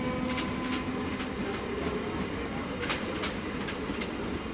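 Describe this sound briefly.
Eastern Railway electric multiple unit (EMU) suburban train running past, its coaches rumbling and the wheels clacking in pairs over rail joints. A hum under it rises slightly in pitch.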